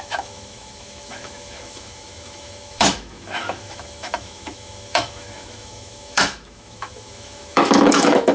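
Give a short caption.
Hammer tapping a 1-inch chisel into the seam of a plastic laptop charger case held in a bench vise.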